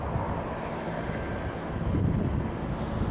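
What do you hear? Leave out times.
De Havilland Canada DHC-6-300 Twin Otter's twin Pratt & Whitney PT6A turboprops running as it taxis: a steady engine whine with swells of low rumble.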